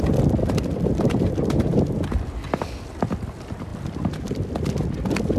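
Hoofbeats of a horse cantering on a sandy track, a steady run of thuds.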